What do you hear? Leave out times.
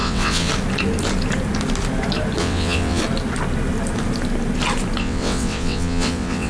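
Close-miked chewing of pan-fried noodles and vegetables, with many short wet mouth clicks.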